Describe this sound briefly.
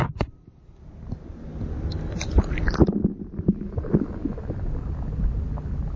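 Low rumbling water and handling noise from a waterproof action camera held at the waterline beside a kayak and dipped below the surface.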